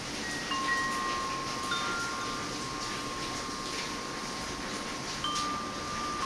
selva, carrer de noblesa, thunderstorm, rain & wind chimes
thunderstorm in the evening, the wind and the rain play with two wind chimes
soundmap international: social ambiences/ listen to the people in & outdoor topographic field recordings
7 August 2009